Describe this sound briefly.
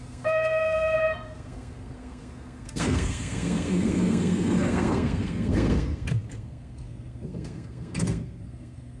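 Kintetsu 6432-series train standing at a station, doors working.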